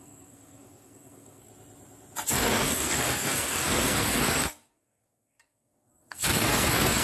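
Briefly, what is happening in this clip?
Pigeon aluminium pressure cooker venting steam through its lifted whistle weight: four loud bursts of hiss, the third brief, each cut off sharply as the weight drops back onto the vent. The steam pressure is being let out by hand with a spoon.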